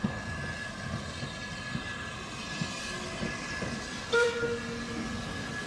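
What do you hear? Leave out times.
A small steam tank locomotive, the Metropolitan Railway E class tank No.1, draws near with its train and runs past.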